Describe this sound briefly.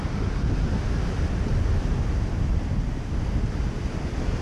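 Wind buffeting the microphone: a loud, gusting low rumble with a hiss above it.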